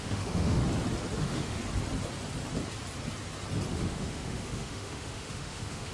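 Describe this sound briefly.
Steady rain falling.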